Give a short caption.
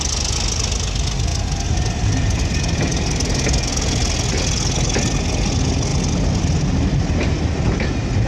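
Diesel train running on the rails.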